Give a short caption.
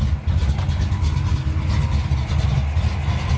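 1995 Mustang SVT Cobra R race car's V8 engine running steadily at idle, loud, with a deep pulsing note.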